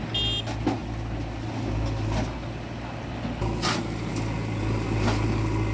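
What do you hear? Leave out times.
Diesel engines of a JCB 3DX backhoe loader and a John Deere tractor running steadily, with a few brief clattering bursts as earth and rock are tipped from the loader's bucket into the tractor's trolley.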